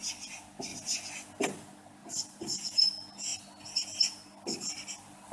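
Marker pen writing on a whiteboard: a run of short scratchy strokes, with a brief high squeak about two and a half seconds in.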